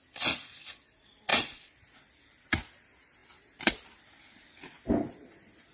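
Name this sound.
tool strikes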